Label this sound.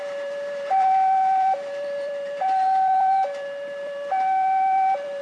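level crossing alarm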